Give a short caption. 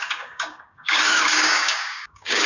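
Cordless power tool running a socket onto a motor mount's through bolt in several bursts: a few short stutters.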